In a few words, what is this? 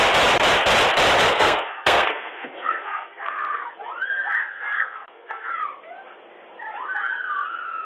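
gunfire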